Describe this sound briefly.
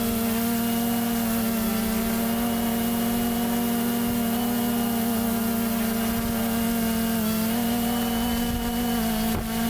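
Electric motors and propellers of a Sky-Hero Spyder 700 multirotor (CD 3536 770 kV motors on 4S) in flight.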